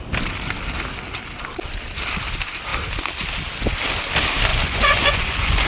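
Mountain bike descending fast over frozen grass and leaf litter: steady rushing wind noise and tyre roar with knocks and rattles from the bike as it hits bumps. A brief high chirping sound comes about four and a half seconds in.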